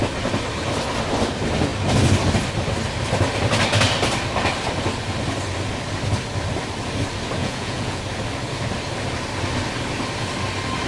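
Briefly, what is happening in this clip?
Passenger coach wheels clattering over rail joints at speed, with a few heavier clacks along the way.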